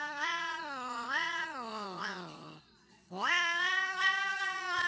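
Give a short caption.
Tabby cat yowling in two long, drawn-out calls.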